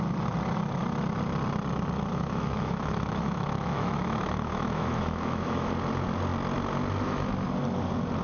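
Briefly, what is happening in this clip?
Racing go-kart engine heard from the kart itself, running hard and revving up and down through the corners.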